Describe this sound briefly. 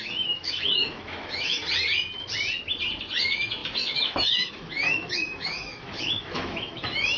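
Colour canaries singing.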